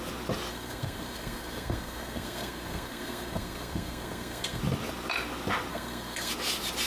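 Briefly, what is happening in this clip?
Hands patting and pressing a ball of dumpling dough flat on a floured silicone pastry mat, a soft rubbing with faint taps.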